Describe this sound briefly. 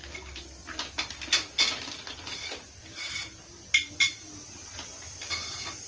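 Black carbon steel wardrobe tubes clinking and knocking against each other and the tiled floor as they are handled and laid out, in a dozen or so sharp, irregular clinks.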